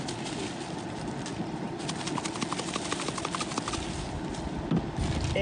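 Seasoning shaker being shaken over a plastic bag of flour, a run of quick small taps and rattles. Near the end, a single sharp snap as a plastic flip-top cap on a seasoning bottle is opened.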